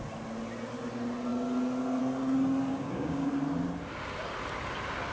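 A supercar's engine accelerating, its note climbing slowly in pitch and getting louder for about three seconds, then falling away about four seconds in.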